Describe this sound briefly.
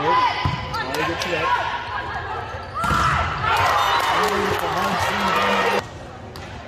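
Indoor volleyball rally in a large gym: players and spectators call out and shout over one another, with sharp thuds of the ball being passed, set and hit.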